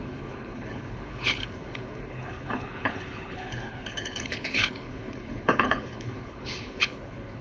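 A wooden stirring stick knocking and scraping against a metal cooking pot several times while noodles are stirred into soup, over a steady low hum.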